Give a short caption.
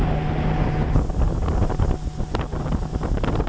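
Motorboat engine running steadily under way, a constant hum with a steady higher tone over it, along with frequent short knocks of the hull on the water and wind buffeting the microphone.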